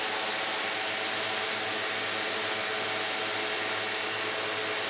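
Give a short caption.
Valtra S353 tractor running under load while working a Pöttinger Novacat X8 triple mower: a steady engine and machine drone with several held tones over a hissing noise.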